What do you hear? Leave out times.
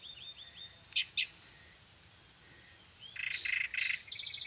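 Assorted wild birds other than the bluebirds chirping and calling, in short notes and quick runs of repeated notes, over a steady high insect trill.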